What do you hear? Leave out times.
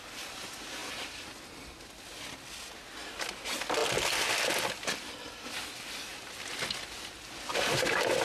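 Plastic bags crinkling and rustling.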